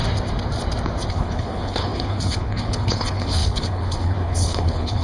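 Tennis rally: racket strikes on the ball, a sharp pop about two seconds in and another near the end, with a few fainter ticks between, over a steady low hum.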